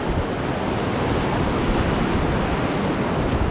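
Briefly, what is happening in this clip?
Whitewater rapid rushing loudly and steadily, heard close up.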